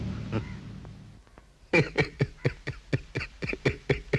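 Boy laughing hard in a rapid run of short 'ha-ha' bursts, about four or five a second, starting about one and a half seconds in and ending on a longer, louder cry of laughter. Before that, the ringing tail of a dramatic drum hit fades out.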